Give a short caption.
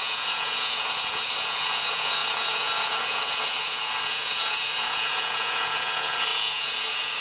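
Power tool cutting or grinding steadily, a continuous hiss with a steady whine.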